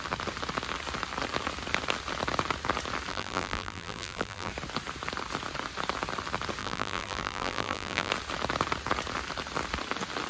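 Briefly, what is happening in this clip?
Heavy rain falling.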